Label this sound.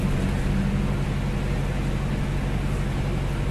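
engine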